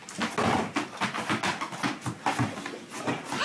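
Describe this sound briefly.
Two Dobermans play-fighting.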